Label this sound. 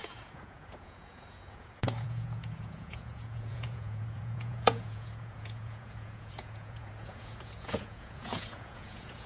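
heat gun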